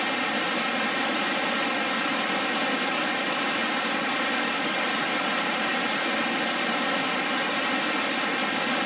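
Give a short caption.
Water pouring down a cascading three-tiered waterfall: a steady, unbroken rush with no change in level.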